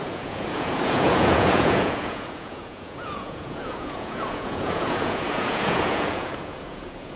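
Surf washing ashore with wind, a rushing noise that swells and fades about every four seconds.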